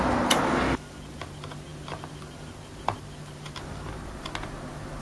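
Small sharp plastic clicks of a white multi-pin wire connector being released and pulled off its plug, over a steady hiss that drops out abruptly about half a second in, leaving quiet room tone with a few faint clicks.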